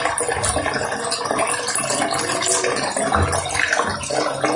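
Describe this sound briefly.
Tap water running and splashing.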